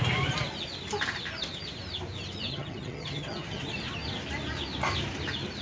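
A small bird chirping, short high calls repeating about three or four times a second, faint over a crowd's murmur that drops away after the first second.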